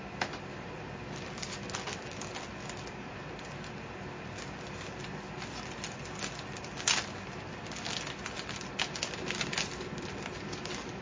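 Light rustling and scattered small clicks and taps of a plastic sleeve and paper sheets being handled on a wooden tabletop.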